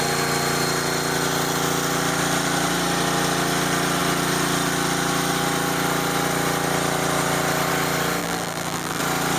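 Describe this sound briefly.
Honda GCV190 engine of a Simpson 3000 psi pressure washer running steadily under load, with the hiss of high-pressure water jets on concrete from a surface cleaner attachment. The level dips briefly a few times.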